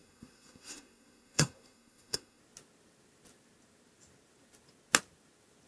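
A few sharp clicks and taps in near silence, about five of them, the loudest a little before the end: a hatching chick inside its cracked chicken egg pecking and scratching at the shell.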